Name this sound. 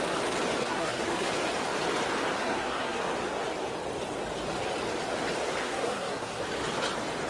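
waves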